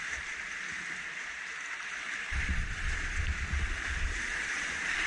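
Rushing whitewater of a flooded creek rapid heard from a kayak, a steady hiss of churning water. About two and a half seconds in, loud uneven low rumbling joins it as the boat runs through the waves.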